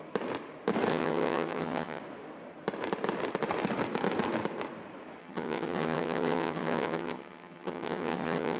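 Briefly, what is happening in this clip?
Aerial fireworks shells bursting into crackling stars.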